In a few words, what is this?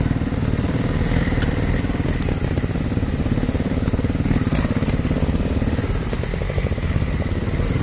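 motorcycle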